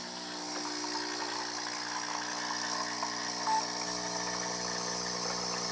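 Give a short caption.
Ninja CFN601 espresso system's pump running as it forces hot water through a Nespresso pod at 19 bars of pressure.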